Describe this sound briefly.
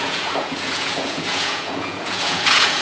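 Camera shutters firing in short rapid bursts, about ten of them spread irregularly, over a low room murmur.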